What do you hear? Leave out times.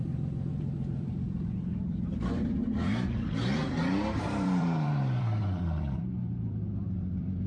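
A string of car engines edited together with abrupt cuts. Cars drive past and accelerate, their engine notes rising in pitch.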